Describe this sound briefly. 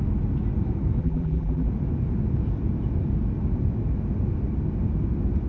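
Steady low rumble of a jet airliner's engines and rushing air, heard inside the passenger cabin on the approach to landing.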